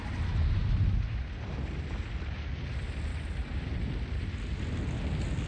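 Steady deep rumbling with hissing noise over it, swelling briefly about half a second in: film sound of wind and sea around a surfaced U-boat during a night convoy attack, moments after a torpedo launch.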